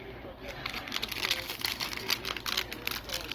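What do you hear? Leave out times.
Foil wrapper of a baseball card pack being torn open and crinkled by hand.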